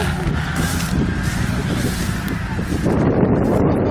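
Off-road 4x4 engine running steadily, with wind rushing over the microphone from about three seconds in.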